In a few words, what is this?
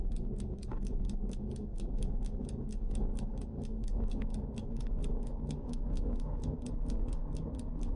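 underwater noise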